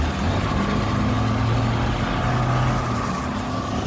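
Maruti Suzuki Gypsy's engine, running on LPG, runs steadily at a low, even pace while the vehicle drives over rough grassland.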